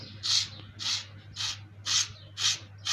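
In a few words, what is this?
hand rubbing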